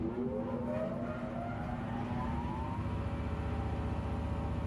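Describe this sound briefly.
A few knocks and clatters.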